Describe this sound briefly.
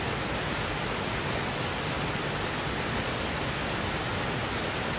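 Heavy rain pouring down with running floodwater: a steady, dense hiss of rainfall that does not let up.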